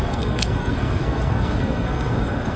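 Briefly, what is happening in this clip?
Steady low rumble of distant road traffic, with two sharp clicks.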